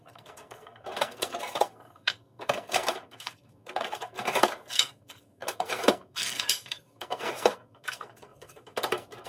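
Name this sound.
plastic drawers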